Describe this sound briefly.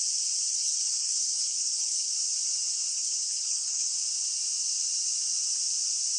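A dense chorus of cicadas: a steady, high-pitched shrill that holds without a break.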